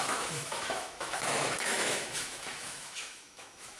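Sharp knocks of an escrima stick striking in stick sparring: one hit right at the start, then two more in quick succession about one and a half seconds in.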